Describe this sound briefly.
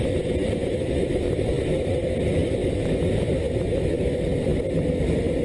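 Steady engine and air noise inside the cockpit of a small aircraft, a dense low drone.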